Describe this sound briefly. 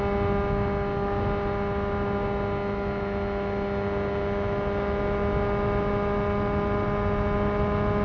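Electric motor and propeller of an FT Explorer RC model plane in flight, a steady whine recorded on board with wind rushing past.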